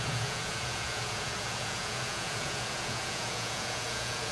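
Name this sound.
hair dryer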